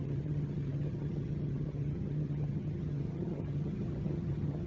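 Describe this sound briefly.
Regal 2500 boat's engine running under way.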